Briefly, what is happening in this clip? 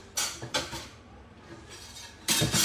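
Kitchen utensils and cookware clinking and clattering.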